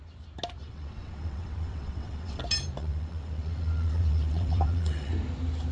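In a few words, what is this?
metal parts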